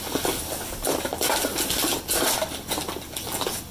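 Cotton flour-sack fabric being cut with scissors and handled: an irregular run of short, crisp snips and rustles that dies away near the end.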